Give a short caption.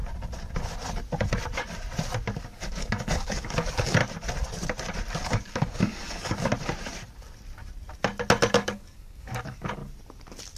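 Wet clay being scooped and worked by hand in a plastic bucket.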